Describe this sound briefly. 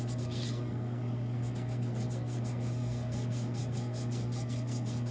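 Fingertips rubbing chalk pastel into paper in quick, light, repeated strokes to smudge and blend the lines, with a couple of brief pauses. A steady low hum runs underneath.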